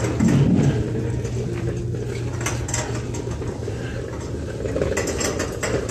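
Shopping cart being pushed along a store aisle floor, its wheels and wire basket giving a steady fine rattle over a low steady hum.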